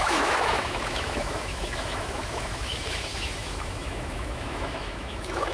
杉福漁港, Liuqiu Township - Waves and tides
Birds singing, Chicken sounds, Small fishing port, Small beach, Waves and tides
Zoom H2n MS+XY
2 November, 07:40